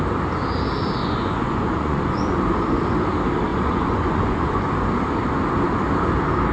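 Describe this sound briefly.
Steady outdoor background rumble.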